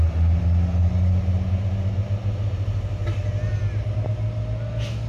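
Heavy truck's diesel engine running with a low, pulsing throb that eases off a little after about two seconds. Two short high chirps come about halfway through.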